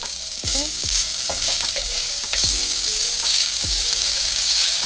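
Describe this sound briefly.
Minced garlic and ginger sizzling in hot oil in a skillet, with scattered clicks and scrapes of a utensil against the pan as they are stirred.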